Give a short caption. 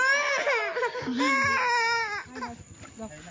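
A high-pitched crying wail from a person's voice.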